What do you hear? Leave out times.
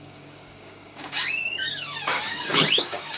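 Plastic food packets being handled.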